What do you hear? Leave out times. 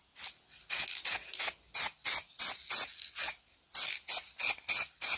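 Scrubbing a metal motor housing with a pad in soapy water.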